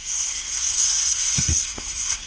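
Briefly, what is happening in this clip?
Small angle grinder cutting a ceramic tile, a steady high whine.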